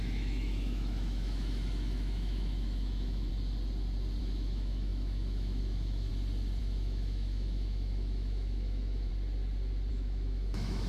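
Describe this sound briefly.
Steady low rumble of construction machinery engines.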